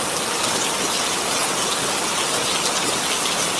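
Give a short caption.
Steady rain: an even hiss of falling rain with fine drop sounds, at a constant level.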